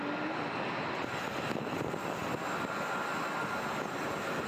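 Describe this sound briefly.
Military jet engines running on a flight line.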